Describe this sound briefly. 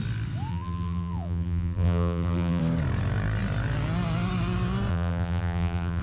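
Several small youth dirt bikes running together across a field, their engines revving up and down over one another.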